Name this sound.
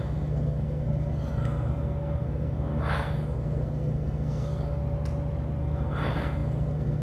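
cable machine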